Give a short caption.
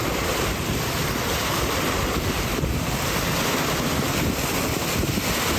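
Small waves washing and breaking on a sandy shore, with gusty wind buffeting the microphone.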